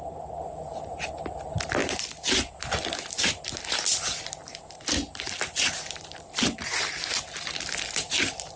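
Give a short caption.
Glossy slime being squeezed, poked and stretched by hand, giving irregular sharp wet clicks and pops.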